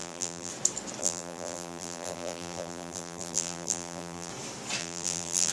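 A dog's jaws clicking together, teeth knocking in an irregular run of sharp clicks, some louder than others.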